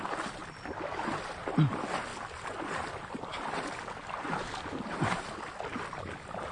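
Water splashing and sloshing in irregular strokes over a steady hiss, with one louder splash about one and a half seconds in.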